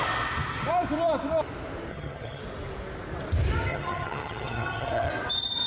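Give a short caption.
Basketball game sounds on a hardwood court.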